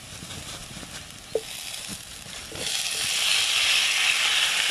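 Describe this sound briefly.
A frying pan of onions and green peppers over a wood fire, with chopped tomatoes going in.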